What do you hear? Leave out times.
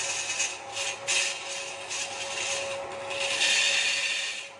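A hand-held turning tool scraping against a large wooden blank spinning on a belt-driven wood lathe, over the lathe's steady hum.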